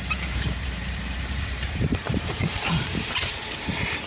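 A low steady hum that stops about halfway, then scattered knocks, clicks and steps as a person climbs out of a van onto wet pavement.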